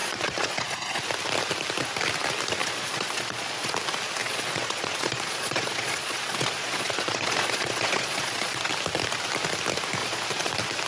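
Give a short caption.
Steady rain falling on a tarp shelter overhead: a dense, unbroken patter of individual drops hitting the fabric.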